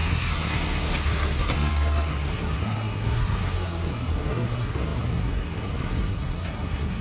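Steady rumble of street traffic, a little louder about one and a half seconds in.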